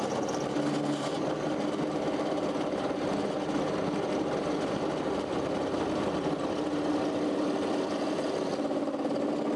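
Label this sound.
milling machine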